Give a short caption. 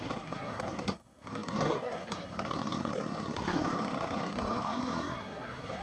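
Outdoor crowd and street noise with people talking indistinctly in the background.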